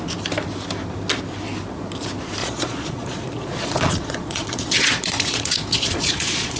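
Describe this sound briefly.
Paper rustling as the pages of a spiral-bound booklet are turned over, with scattered light clicks and taps.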